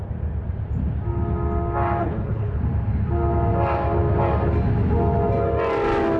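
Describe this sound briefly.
Amtrak GE Genesis diesel locomotives sound their multi-chime air horn in a series of blasts for a grade crossing over a low engine rumble. The last blast drops in pitch as the locomotives pass.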